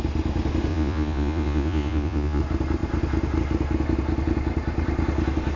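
Suzuki SV650 motorcycle's V-twin engine idling steadily, a fast, even pulsing of its exhaust with no revving.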